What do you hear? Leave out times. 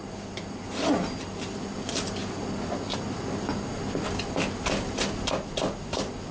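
Kitchen knife scraping across a cutting board in several strokes.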